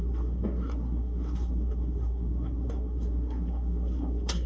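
A person chewing a bite of crispy air-fried apple pie egg roll, with soft, irregular crunching and mouth clicks and one sharper click near the end.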